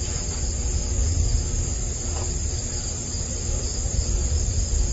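Steady, high-pitched insect chorus, like crickets in a summer field, with a low rumble underneath.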